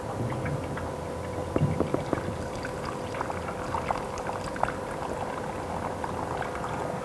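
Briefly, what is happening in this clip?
Water poured from a plastic bottle into the priming opening of a small electric centrifugal pump.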